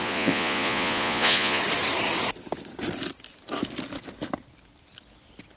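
Hose spraying water onto a downhill mountain bike being washed, a loud steady hiss that cuts off suddenly about two seconds in. After it, quiet with a few faint scattered clicks and knocks.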